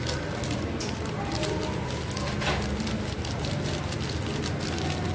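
Hands squeezing and mixing blended chicken mince in a bowl, a dense run of wet crackling and small clicks, while a seasoning sachet is shaken over the meat partway through. A steady low hum runs underneath.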